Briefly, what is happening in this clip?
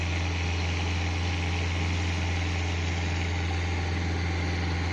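Longtail boat's engine running steadily underway, a deep even drone that does not change in pitch or level.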